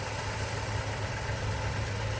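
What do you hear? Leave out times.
Combine harvester running while it cuts barley, a steady engine and machinery drone that grows louder as the machine comes closer.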